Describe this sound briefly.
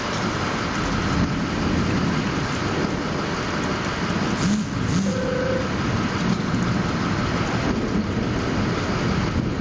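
Thunderstorm: rain falling steadily under a low, continuous rumble.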